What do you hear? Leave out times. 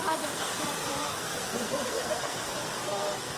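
Steady rush of falling and flowing water from a waterfall and its shallow stream, with a few faint voices calling in the background.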